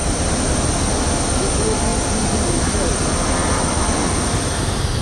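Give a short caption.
Jet aircraft noise on an airport ramp.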